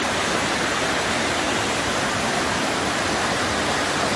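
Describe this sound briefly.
Small waterfall: water rushing and splashing steadily down a sloping rock slab, a constant even roar of white water.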